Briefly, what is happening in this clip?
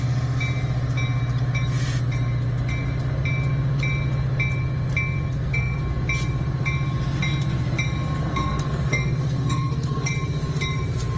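A train running past with a steady low drone.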